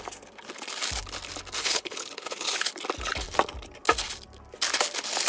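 Cardboard box being torn open, then clear plastic bags of LEGO pieces crinkling and rustling as they are handled, with scattered small clicks. The crinkling becomes louder and denser about four and a half seconds in.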